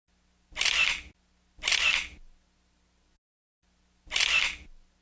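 Single-lens reflex camera shutter firing three times, each a brief rush ending in a sharp click, with silence between.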